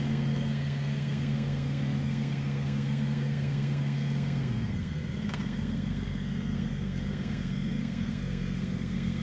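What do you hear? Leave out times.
BMW M1000RR's inline-four engine idling.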